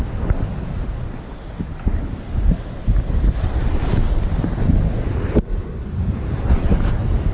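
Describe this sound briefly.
Surf washing in and out over a sandy beach in shallow water, with wind buffeting the microphone in a heavy low rumble.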